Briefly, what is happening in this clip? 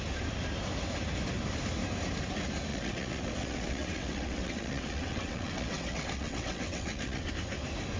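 Grain train's covered hopper cars rolling past at close range: a steady loud rolling noise of steel wheels on rail, with fine repeated wheel clicks, unchanging throughout.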